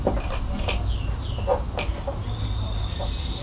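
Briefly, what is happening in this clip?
Dry-erase marker on a whiteboard while writing: the tip taps a few times and gives short high squeaks that slide down in pitch.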